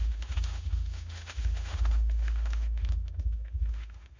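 Plastic courier mailer crinkling as it is handled and its sealed flap is picked at, with dense crackles that die down briefly near the end.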